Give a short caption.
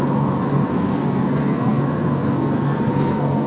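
A boat's engine running steadily at speed, a continuous low drone with faint steady higher tones over it.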